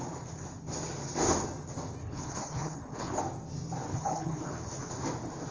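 Thin plastic packaging bags crinkling and rustling by hand as new rubber fork boots are pulled out of them, in irregular bursts, loudest a little under one and a half seconds in.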